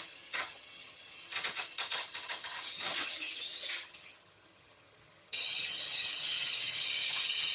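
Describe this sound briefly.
Small battery-powered toys running: tiny electric motors whirring and plastic gear mechanisms clicking.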